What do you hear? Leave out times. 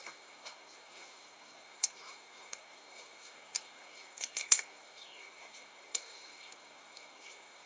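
Lock pick scraping and clicking against the pins inside the keyway of a six-pin Master Lock padlock core while it is held under a tension wrench: faint scattered ticks and scratches.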